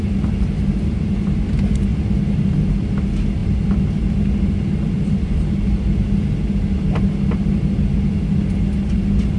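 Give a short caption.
Steady cabin rumble inside a Boeing 737-900 taxiing, with a constant low hum from its CFM56-7B engines and airframe, and a few faint clicks.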